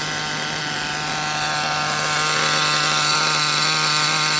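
Small nitro engine of a VRX-2 1/8-scale RC buggy running at a steady idle, an even drone that holds one pitch.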